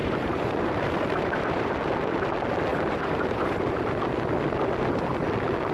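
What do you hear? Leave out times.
Wind rushing over the microphone with the running noise of a moving motorbike underneath, steady throughout.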